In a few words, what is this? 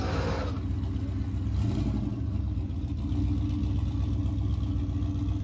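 car engine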